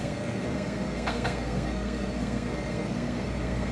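Room tone: a steady low hum of room machinery, with one faint brief click about a second and a quarter in.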